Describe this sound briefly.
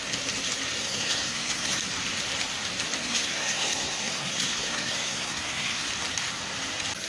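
Model double-stack container train rolling past on its track: a faint steady rumble and hum of wheels and motor under a steady hiss, with a few sharp clicks.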